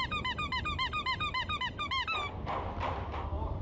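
Bicycle brake squealing in a fast, even series of short squeaks, about six or seven a second, as the bike slows, stopping about two and a half seconds in. A low rumble of wind and road noise runs underneath.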